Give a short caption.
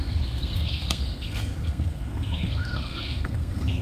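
Birds chirping over and over.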